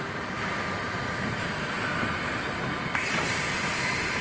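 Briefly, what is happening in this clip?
Twin-motor automatic belt-feed multi-spindle woodworking boring machine running as panels are fed through it.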